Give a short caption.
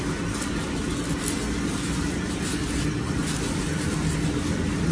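A steady low mechanical hum, like a running motor or engine, with no change in pitch or level throughout, and occasional faint rustles on top.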